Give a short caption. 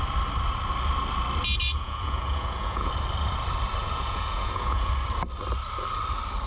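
Vehicle on the move.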